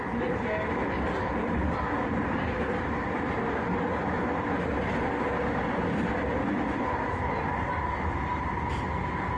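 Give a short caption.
Running noise inside a moving SkyTrain car: a steady rumble of the wheels on the elevated track, with a steady electric whine over it.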